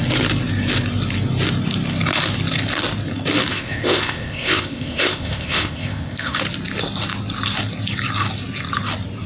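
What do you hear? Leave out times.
Chunks of frosty refrozen ice being bitten and crunched in the mouth.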